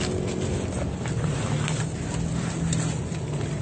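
Newspaper packing and plastic wrap crinkling and rustling in short scattered crackles as wrapped airgun chambers are lifted and moved, with one sharper crackle about halfway through. A steady low rumble runs underneath.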